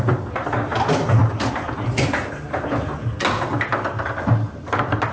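Table football play: an irregular run of sharp knocks, several a second, as the ball is struck by the rod-mounted players and hits the table walls, with a few louder shots.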